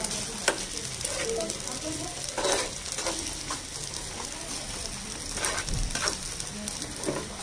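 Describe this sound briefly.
Mashed potato frying in oil in a pan, with a steady sizzle, while a metal spatula stirs and presses it, scraping and tapping against the pan at irregular moments.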